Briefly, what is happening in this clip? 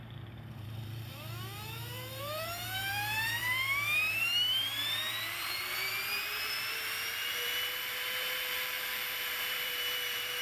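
48 V DC universal motor speeding up and slowing down on a variac, with a strip of paper on its shaft added to make a higher-pitched buzz.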